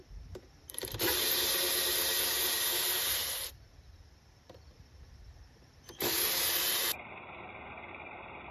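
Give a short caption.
Cordless electric ratchet running in three bursts.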